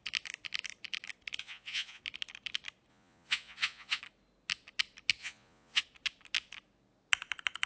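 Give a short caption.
Fast typing on a Keychron C3 Pro gasket-mount mechanical keyboard: dense runs of key clacks in stretches broken by brief pauses.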